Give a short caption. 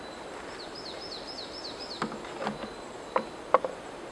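Carved wooden cups and a spoon knocking against a wooden branch rack as they are hung up.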